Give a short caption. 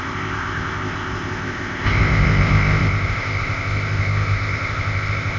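Steady cabin drone of a Cessna 182T's six-cylinder Lycoming IO-540 engine and propeller in flight.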